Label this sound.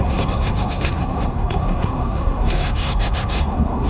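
cleaning patch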